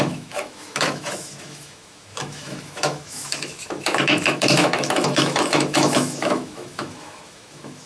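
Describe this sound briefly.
Irregular metallic clicks, knocks and scraping of an adjustable wrench turning the threaded inlet fittings of a wall-mounted bath mixer.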